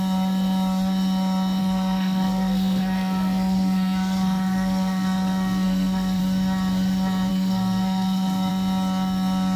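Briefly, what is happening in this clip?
Makita DBO380 18V brushless cordless finishing sander running steadily with its pad sanding an aluminium car wheel: an even buzz held at one pitch, with no change in speed.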